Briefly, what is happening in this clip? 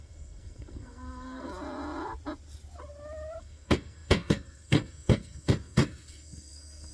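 Dry poultry feed pouring from a bag into a galvanized metal can.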